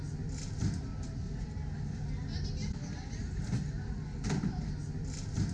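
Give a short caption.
Airport terminal ambience: a steady low hum with faint background voices, broken by a few sharp knocks.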